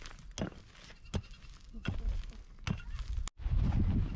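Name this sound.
tool strikes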